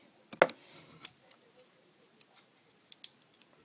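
Scissors snipping fishing line: one sharp click about half a second in and a second about a second in, then a few faint ticks.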